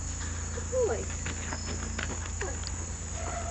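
Steady high-pitched chirring of insects, with soft scattered footsteps of a horse and a person on sandy dirt.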